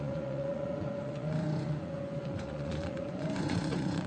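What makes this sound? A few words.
wheel loader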